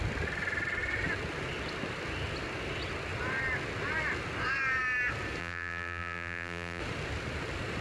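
A crow cawing in a short series of harsh calls, the loudest just after four seconds in, over a low steady background rumble.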